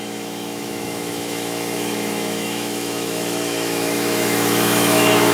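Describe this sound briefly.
Walk-behind lawn mower's small engine running at a steady speed while cutting grass.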